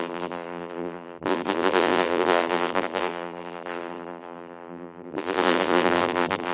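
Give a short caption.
Aerial fireworks display: continuous volleys of shell bursts and crackling.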